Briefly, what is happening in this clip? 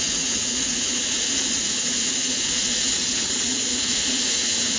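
TIG welding arc hissing steadily over a low hum from the bead roller's slow, gear-reduced DC motor turning the tube in a lathe chuck.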